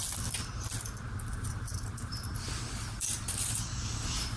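Metal jewelry chains and pieces clinking faintly as a tangled chain necklace is drawn out of a heap of jewelry on a cloth, with a sharper click about three seconds in.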